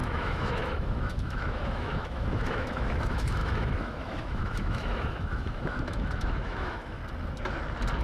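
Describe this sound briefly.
Wind rushing over a helmet- or bike-mounted action camera's microphone on a fast mountain-bike descent, with tyre noise on the dirt trail and frequent small clicks and rattles from the bike.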